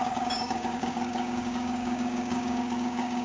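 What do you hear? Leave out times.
Fuji 500 two-stroke twin snowmobile engine from a 1986 Polaris Indy 500, pull-started.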